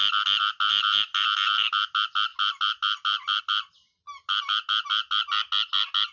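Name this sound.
frog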